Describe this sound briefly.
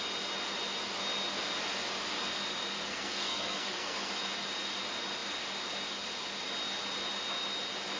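High-velocity pet dryer blowing air through its hose and nozzle.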